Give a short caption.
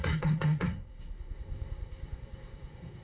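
A baseball card in a rigid plastic top loader is tapped against the tabletop to seat it.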